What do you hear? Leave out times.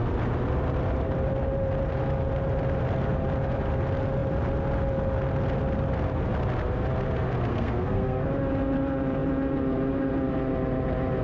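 Two-stroke racing outboard on a B Stock hydroplane running flat out, a loud steady drone over water and wind noise.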